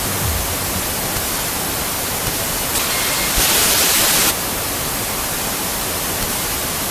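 Analogue television static: a steady hiss, with a brief louder, brighter burst about three and a half seconds in.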